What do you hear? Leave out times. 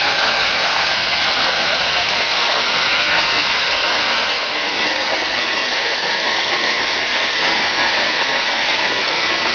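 Air carbon arc gouging with an Arcair-Matic N7500 torch: the carbon electrode's arc and the compressed-air jet blasting molten steel out of the groove make a loud, steady crackling hiss.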